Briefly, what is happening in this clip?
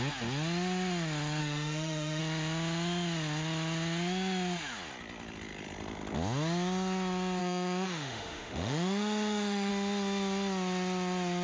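Stihl two-stroke chainsaw cutting black poplar in repeated full-throttle bursts. The engine note climbs quickly to a high, held pitch, dips slightly under load, and falls back toward idle between cuts.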